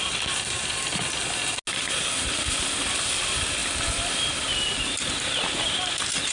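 Small wood fire crackling under a wire grill, with a faint sizzle as raw beef slices are laid on it with metal tongs. Scattered sharp clicks, more of them near the end.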